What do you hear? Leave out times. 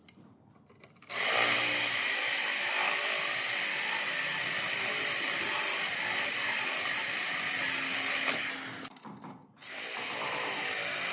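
Electric hand drill with a hole-saw bit cutting a round hole through a ceramic tile, running in four long spells of steady grinding with a high whine. Between spells there are scattered clicks and knocks.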